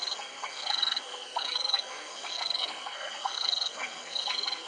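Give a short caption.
Chorus of frogs and insects.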